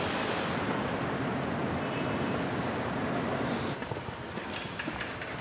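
Street traffic noise as a box truck drives past, a steady rushing road sound that eases off about four seconds in.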